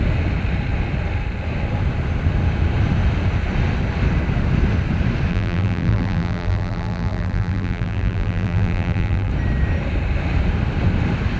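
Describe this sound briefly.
Airflow of a paraglider in flight rushing steadily over the microphone of a camera mounted on the glider's risers.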